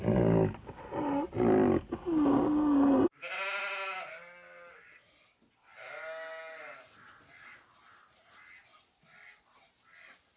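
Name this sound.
pig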